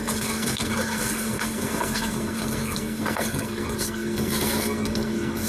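A few sharp clicks and knocks from branches and a bamboo picking pole being handled in an avocado tree, over a steady low hum.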